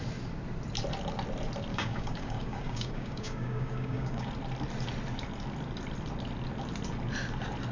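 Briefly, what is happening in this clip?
Water from a bathroom tap running in a thin stream into the sink, with dripping and a few faint clicks.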